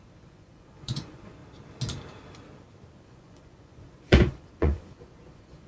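Small clicks and knocks of an FPV drone's brushless motor and arm being handled: two faint clicks about a second apart, then two louder knocks half a second apart about four and a half seconds in.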